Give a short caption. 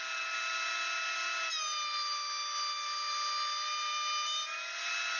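Ryobi benchtop thickness planer running with a steady high motor whine.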